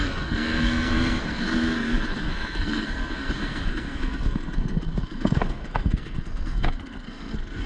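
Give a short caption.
Enduro dirt bike engine revving up and down over and over, its pitch climbing in repeated runs, with frequent knocks and rattles.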